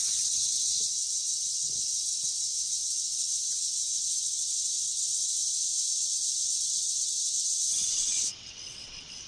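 Dense chorus of insects, a steady shrill buzz that cuts off suddenly near the end, leaving fainter chirps repeated at an even pace.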